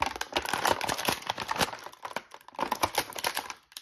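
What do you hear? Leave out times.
Thin clear plastic toy bags crinkling in a dense, crackly way as hands handle and pull them open.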